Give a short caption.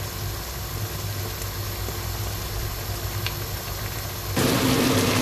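Potato and chickpea mixture sizzling and simmering in a pan, with a steady hum underneath and a few light scrapes of a wooden spoon stirring.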